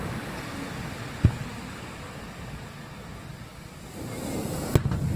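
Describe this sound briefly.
Aerial firework shells bursting.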